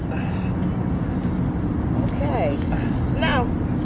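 Steady low rumble of outdoor city background noise, traffic and open-air hum, with a couple of faint brief voice sounds in the second half.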